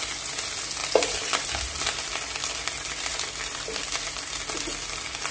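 Pieces of tuna sizzling in hot oil in a frying pan: a steady hiss, with a few light ticks of the utensil against the pan as the pieces are turned and pushed aside.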